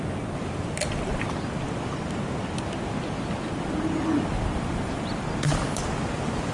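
Dart gun firing toward an elephant: a sharp crack near the end, followed a third of a second later by a second, softer crack. A fainter sharp click comes about half a second in, over quiet open-air background.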